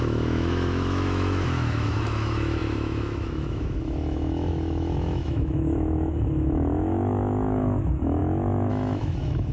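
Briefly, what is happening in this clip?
A motor vehicle's engine running while under way, its pitch dropping and rising again and again as it eases off and accelerates.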